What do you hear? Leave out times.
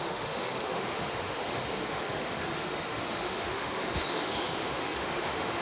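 Mountain forest ambience: a steady soft hiss with many short, high bird chirps scattered through it.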